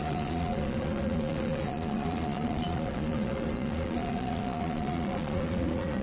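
Passenger train carriages rolling past on the rails, a steady rumble and hiss of the wheels with a few sharp clicks. Over it, a level-crossing warning alarm sounds two tones by turns, a higher and a lower note each held about a second.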